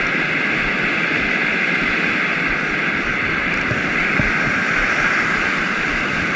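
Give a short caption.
Steady rushing of breaking ocean surf mixed with wind on the microphone.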